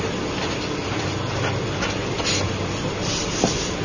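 Marker pen writing on a whiteboard: faint scratching strokes, with a brief louder stroke about two and a half seconds in and a longer one shortly after three seconds.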